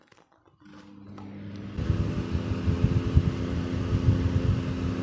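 Small electric desk fan switched on about half a second in, its motor hum rising as the blades spin up, then running steadily with an uneven low rumble of moving air. It runs smoothly, no longer rough, with oil freshly put on its motor shaft.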